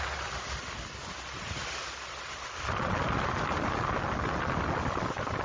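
Wind rushing over a phone's microphone on a moving boat, with a steady hiss of water. About halfway through it turns louder and rougher, with a low rumbling buffet.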